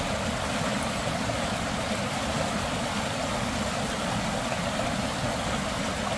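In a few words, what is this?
stream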